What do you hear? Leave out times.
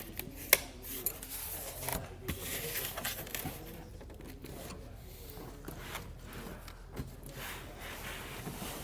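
Rooftop RV air conditioner unit being shoved and dragged across a sheet of cardboard on the roof, with irregular scraping and rubbing and a few sharp knocks as it comes free of the roof opening.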